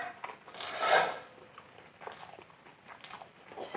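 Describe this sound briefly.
Close-miked chewing of biryani and a fried chicken chop eaten by hand: wet mouth clicks, smacks and crunching.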